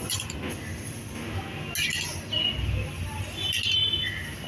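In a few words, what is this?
kitchen utensils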